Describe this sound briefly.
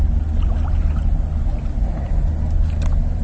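Double-bladed paddle dipping and dripping beside a Salyut-2 folding kayak, with a few small splashes and clicks.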